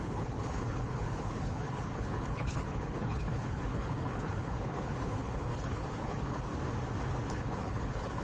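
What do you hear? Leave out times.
Steady road noise of a moving car, a constant low rumble of tyres and engine.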